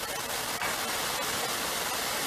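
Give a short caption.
Steady hiss of background noise.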